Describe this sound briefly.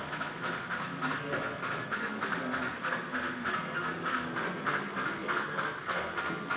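Model railway trains running, with a steady chuffing hiss in a quick even rhythm, the kind made by a sound-fitted model steam locomotive.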